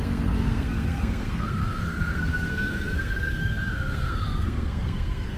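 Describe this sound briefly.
An emergency-vehicle siren wailing slowly: each cycle climbs gently.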